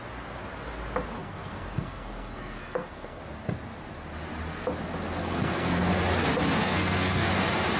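Hand pump on a jerrycan of tyre sealant being worked, clicking sharply about once a second as it feeds sealant through a hose into a tyre valve. A rushing noise with a low hum swells over the last few seconds.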